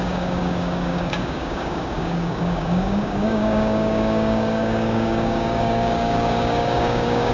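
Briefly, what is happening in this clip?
Toyota 4A-GE 20-valve twin-cam four-cylinder engine pulling a manual Corolla through its gears, heard inside the cabin.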